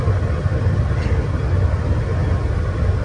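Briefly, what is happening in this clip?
Steady low rumble and hum of shipboard machinery, with a faint steady tone above it.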